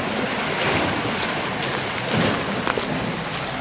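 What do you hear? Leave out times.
Creek water rushing and splashing as a 1972 Chevy Blazer drives through it, its engine running underneath.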